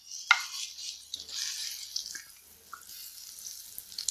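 Ground green chilli paste dropping off a wooden spatula into hot sesame oil in a steel kadai and sizzling softly. A sharp tap about half a second in, and a few lighter taps and scrapes of the spatula against the steel bowl and pan.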